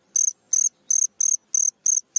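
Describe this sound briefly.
A cricket chirping in a steady rhythm.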